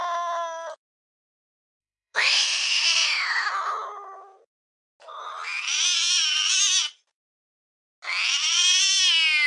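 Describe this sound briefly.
Domestic cat giving four long, drawn-out meows with dead silence between them.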